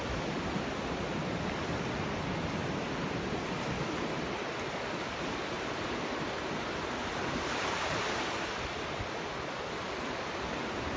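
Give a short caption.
Ocean surf on a beach.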